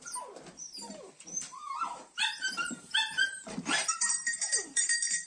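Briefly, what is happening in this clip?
German shorthaired pointer puppies whining and yelping in short rising and falling cries.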